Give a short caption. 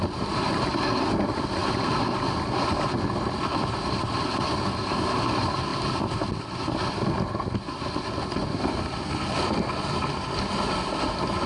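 Dog sled moving over snow: the runners make a steady hiss and scrape, with wind on the microphone.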